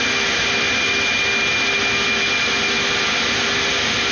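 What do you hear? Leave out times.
CNC stair router's 7-horsepower spindle running at speed while routing a pine stair board, a steady high whine over a loud steady rushing noise.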